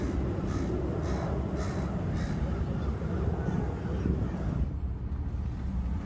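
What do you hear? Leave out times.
Crows cawing repeatedly from a treetop flock over a steady low outdoor rumble.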